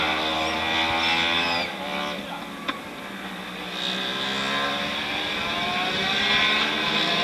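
Several racing motorcycles on a warm-up lap, their engines revving and changing pitch as they pass. The sound eases off midway, then builds again as more bikes come round. A short sharp click about three seconds in.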